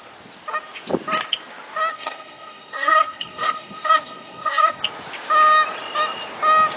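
Waterfowl honking: a run of short, repeated honks, roughly two a second, faint at first and louder from about three seconds in.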